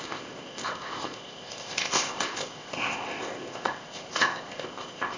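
Wire ends being worked by hand back into the foam body inside a feathered barn owl skin: soft rustling with scattered light clicks and taps, the sharpest about two-thirds of the way through.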